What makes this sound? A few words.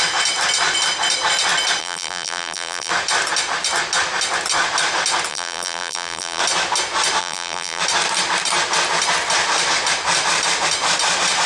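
crossing bell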